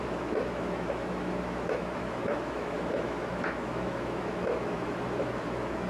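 Sharp clicks at irregular intervals, about one or two a second, over a steady low hum.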